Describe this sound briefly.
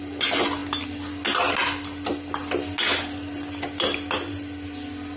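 A ladle stirring mutton curry in an aluminium pressure cooker pot, knocking and scraping against the metal sides in irregular clinks.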